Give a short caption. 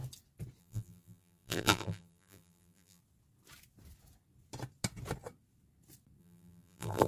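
Kitchen food-prep noises: a cleaver slicing luncheon meat and knocking on a wooden cutting board, with crinkling of dried laver and scattered taps of hands and utensils. The knocks come irregularly.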